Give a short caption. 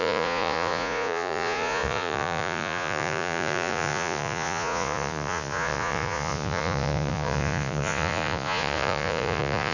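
LS V8 engine of a Holden VY ute held at high revs through a burnout, the rear tyres spinning on the pad, the engine repeatedly hitting the rev limiter.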